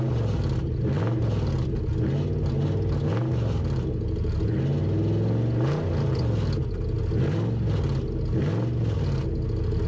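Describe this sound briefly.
Truck engine starting up and running through an exhaust cut off just behind the cab, with no mufflers: a raw, raspy drone.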